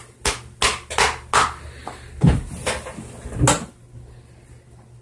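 A jumbo deck of playing cards being worked by hand: five sharp slaps of the cards at about three a second, then two duller thumps.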